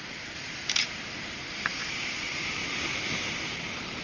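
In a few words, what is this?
camera shutter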